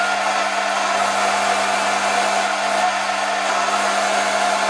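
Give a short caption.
Foreman TB1835 mini lathe running at a steady speed while turning a 304 stainless steel rod: an even motor whir with a steady hum under it.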